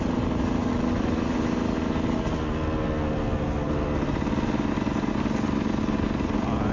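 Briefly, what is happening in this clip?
Dirt bike engine running while riding along a street, its pitch stepping up and down with throttle and speed.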